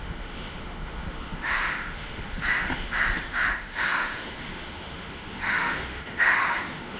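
Crows cawing: harsh caws, a quick run of four around the middle and a few single ones after. A short high falling whistle from another bird comes near the end.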